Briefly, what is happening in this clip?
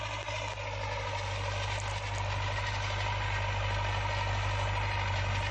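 A Zetor 7711 tractor's four-cylinder diesel engine running steadily under load as it pulls a disc harrow, growing gradually louder as it approaches.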